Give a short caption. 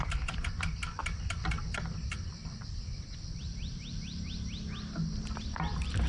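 Insects buzzing steadily in roadside grass and trees.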